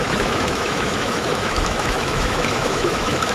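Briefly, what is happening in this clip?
Shallow river flowing fast over stones and spilling over a low rock ledge.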